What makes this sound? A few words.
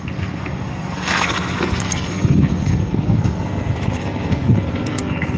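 engine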